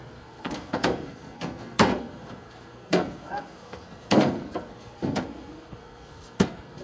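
Cattle hooves stamping and clattering on a truck's wooden deck and ramp, knocking against its metal side gates: about a dozen sharp bangs at irregular intervals.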